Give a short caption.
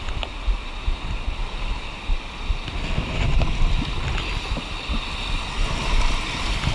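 Whitewater rapids rushing and splashing around a paddled aluminum canoe.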